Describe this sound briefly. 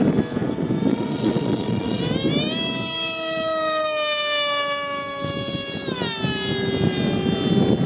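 Electric radio-controlled Bumble Bee model biplane flying past, its motor and propeller making a steady whine.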